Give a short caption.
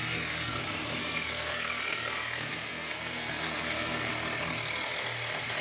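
Corded electric jigsaw running steadily as it cuts through marine plywood, trimming the excess plywood flush with the hull frame.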